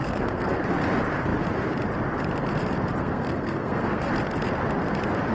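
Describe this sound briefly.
Wind rushing over the microphone of an action camera riding on an unpowered discus-launch glider in flight, a dense steady noise. Irregular light clicks and rattles run through it.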